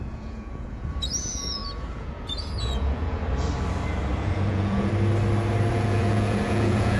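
Gulls calling twice, short yelping cries about one and a half and two and a half seconds in. From about halfway a lorry's engine hum builds and grows steadily louder.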